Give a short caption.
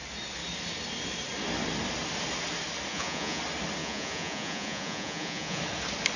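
Samsung BD-D6700 Blu-ray player's slot-loading disc drive ejecting a disc.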